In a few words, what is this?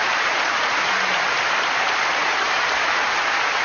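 applause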